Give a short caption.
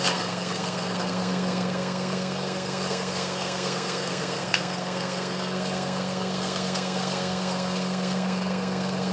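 Homemade trailer-mounted leaf vacuum running steadily, its engine-driven blower humming under a rush of air as the wide flexible hose sucks up dry leaves.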